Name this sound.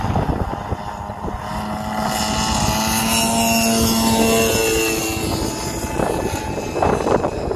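model aircraft engine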